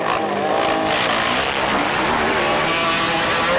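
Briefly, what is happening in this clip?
Racing quad ATVs running on a dirt track, several engines overlapping and revving up and down as the riders accelerate and back off through the turns and jumps.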